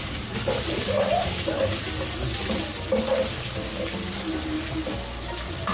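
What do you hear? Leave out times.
Onion, garlic and ginger sautéing in hot oil in a pan: a steady sizzle while a spatula stirs them.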